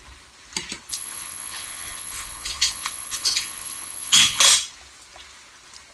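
Metal spoon and pans clinking on a stovetop: a few light clinks, then two louder clanks close together about four seconds in.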